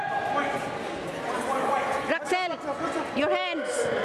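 High-pitched voices shouting in a large, echoing gym: a held call at the start, then two short rising-and-falling yells about halfway through and near the end, over steady crowd noise.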